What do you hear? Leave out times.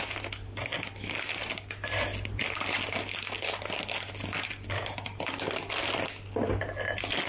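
Plastic biscuit wrappers crinkling as they are handled and opened, a dense irregular crackle with a few short pauses.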